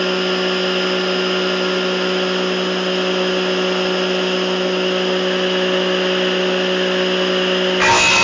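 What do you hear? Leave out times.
An electric woodworking saw starts up and runs with a steady hum.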